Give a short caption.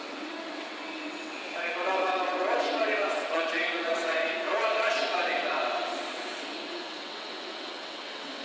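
500 series Shinkansen pulling slowly into the platform.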